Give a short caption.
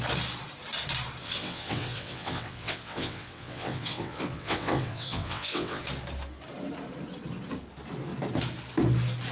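Soapy sponge scrubbing the glass lid of a semi-automatic twin-tub washing machine: a quick, irregular run of swishing, rubbing strokes.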